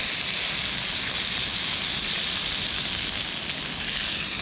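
Two marinated turkey schnitzels sizzling in a hot frying pan: a loud, even hiss that eases slightly near the end.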